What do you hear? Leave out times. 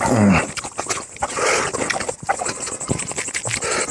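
Close-up eating sounds: chewing and lip smacking while fingers work rice and pork on a banana leaf.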